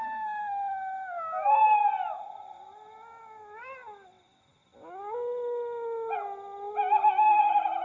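Several dogs howling together in long, sliding calls at different pitches. The howls start suddenly, fade out about halfway through, then swell up again and are loudest near the end.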